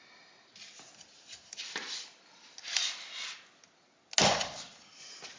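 Long breaker bar and ratchet straining on the T50 Torx steering-wheel bolt: faint creaks and clicks, then a loud sudden bang about four seconds in, with a smaller knock near the end. The bang is typical of the tight steering-wheel bolt giving way.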